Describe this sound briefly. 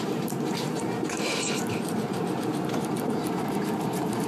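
Guinea pig chewing mitsuba (Japanese parsley) stem and leaves: a run of small, crisp crunching clicks.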